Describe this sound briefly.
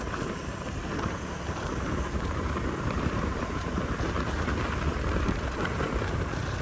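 Motorcycle riding along a city street: steady engine and road noise, a low rumble that slowly grows a little louder.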